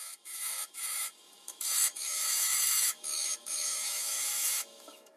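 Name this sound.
wood lathe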